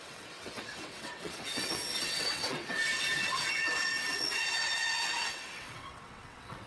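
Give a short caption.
Freight train cars rolling past close by, steel wheels rumbling on the rails.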